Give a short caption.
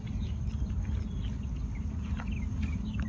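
Outdoor ambience of small birds chirping in short scattered calls, with a steady thin high insect whine over a constant low rumble, and a couple of sharp clicks.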